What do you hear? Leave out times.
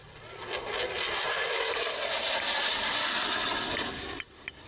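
Military jet making a low pass at an air show.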